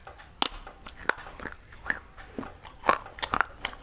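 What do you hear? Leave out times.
Pieces of a small earthenware clay pot being bitten and chewed: irregular sharp crunches and cracks, one after another.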